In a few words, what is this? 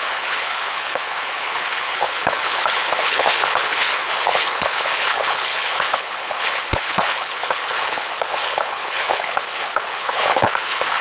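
floodwater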